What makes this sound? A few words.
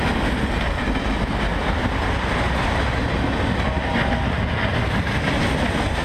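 freight train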